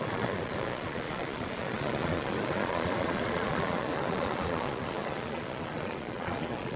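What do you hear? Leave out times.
Ocean waves breaking and washing over shoreline rocks: a steady rushing surf that swells and eases.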